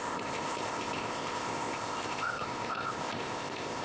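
Steady, even ticking, about three ticks a second, over a faint steady hum. Two short high chirps come around the middle.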